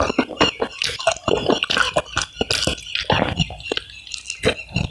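Close-miked chewing and biting of soft, tender chicken (ingkung), with many short sharp mouth clicks. They come thick and fast for the first three and a half seconds, then fewer and further apart.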